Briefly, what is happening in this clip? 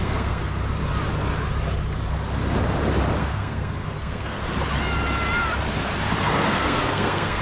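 Small surf breaking and washing up on a sandy beach as a steady rushing wash, with wind buffeting the microphone as a constant low rumble underneath.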